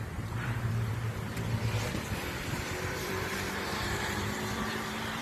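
A motor vehicle's engine running nearby: a steady low hum over a rushing noise, its pitch shifting slightly partway through.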